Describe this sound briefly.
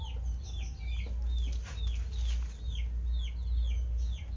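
Chicks peeping.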